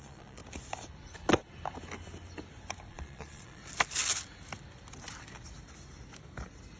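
Handling of cardboard boxes and plastic-wrapped clothing packets: scattered taps and knocks, the loudest a sharp knock a little under one and a half seconds in, and a short rustle of plastic packaging about three and a half seconds in, over a low steady background rumble.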